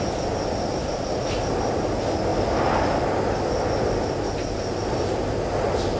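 Steady low rumble of background ambience with a steady high insect trill, like crickets, over it, and a few faint soft clicks.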